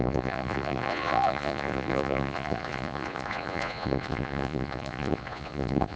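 Indistinct shouting voices of players and onlookers at a football pitch, over a steady outdoor background hiss.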